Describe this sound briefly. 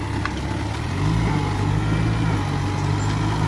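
Mitsubishi BD2 small crawler bulldozer's diesel engine running steadily as the machine drives and pushes dirt, with a few sharp knocks.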